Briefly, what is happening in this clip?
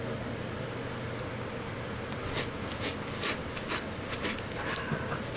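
A cat licking a cardboard scratcher box.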